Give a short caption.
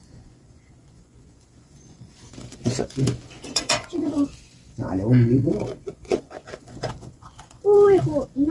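Knife cutting raw vegetables by hand: a run of short sharp clicks and scrapes as a tomato, an onion and a potato are peeled and sliced.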